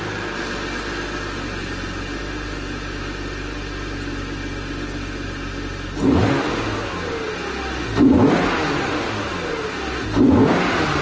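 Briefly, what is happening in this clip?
BMW E36 M3 straight-six engine idling.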